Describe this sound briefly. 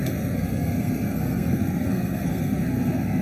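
Paddy threshing machine running steadily while rice sheaves are fed into its drum: a dense, unbroken low drone.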